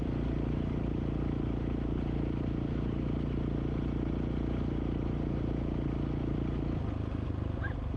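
Dirt bike engine running steadily under way, its note dropping about seven seconds in.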